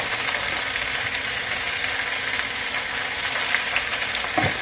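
Chopped cabbage, onions and bacon fat sizzling steadily in a frying pan on the stove, with a faint knock near the end.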